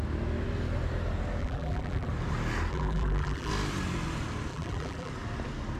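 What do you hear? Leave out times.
Road traffic.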